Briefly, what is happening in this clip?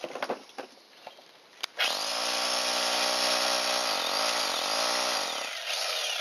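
A few knocks and clatters of handling.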